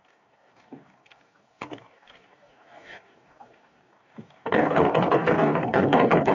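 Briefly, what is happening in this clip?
Handling noise on a small wooden fishing boat while needlefish are worked out of a net.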